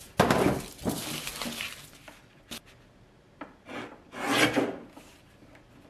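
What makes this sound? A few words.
paper trimmer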